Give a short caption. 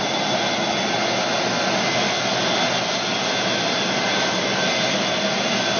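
Boeing 737-200's Pratt & Whitney JT8D turbofan engines running at taxi power, a steady jet noise with a high whine over it.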